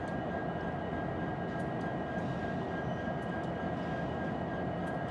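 Union Pacific diesel-electric locomotives rolling slowly past, their engines running with a steady rumble and a thin, steady high whine above it.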